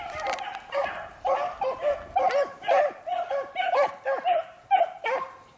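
Pack of beagles baying on a rabbit's trail: a fast run of short bays, about three a second, with several hounds' voices overlapping.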